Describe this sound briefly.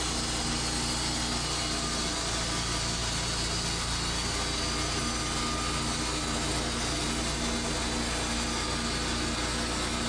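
Sawmill engine running steadily.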